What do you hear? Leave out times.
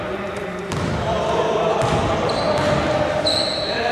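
Basketball bouncing on a hardwood gym floor during play, with repeated thuds and short high sneaker squeaks as players run the court, echoing in a large sports hall.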